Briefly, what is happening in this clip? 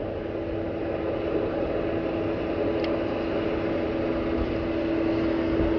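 Bass boat's electric trolling motor humming steadily as the boat is worked along the bank.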